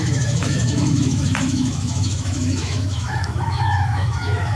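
A metal spoon clinking and scraping against a metal baking pan while cream is spread, with light clicks about one and a half seconds in and near the end. Behind it are a low steady hum and faint bird calls.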